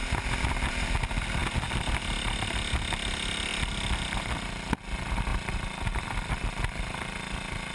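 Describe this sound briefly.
Small single-cylinder kart engine running on a squirt kart, picked up by the kart's onboard camera as it laps a dirt track.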